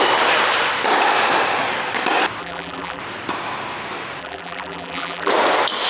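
Sharp tennis ball impacts, racket hits and bounces, echoing in an indoor tennis hall, with short stretches of rushing noise between them.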